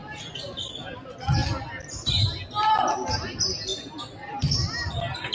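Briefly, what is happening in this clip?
A basketball dribbled on a hardwood gym floor.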